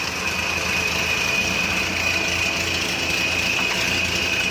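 Suzuki Jimny engine running steadily at low revs.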